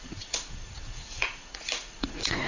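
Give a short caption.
Tarot cards being laid down on a hard tabletop: a few faint taps.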